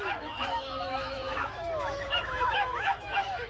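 Crowd chatter mixed with many short, high yelps and squeals from small racing animals held in a wire starting pen.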